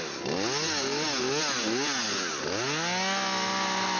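Husqvarna 236 two-stroke chainsaw revved in a series of quick blips, then about three seconds in rising to a steady high rev held at full throttle. The chain is being run against asphalt to dull it on purpose.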